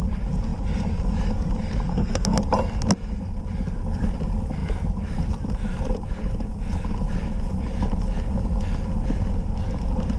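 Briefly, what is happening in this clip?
Steady rumble and wind buffeting picked up by a camera mounted on a cyclocross bike riding over rough dirt and grass, with a few sharp knocks from bumps in the ground.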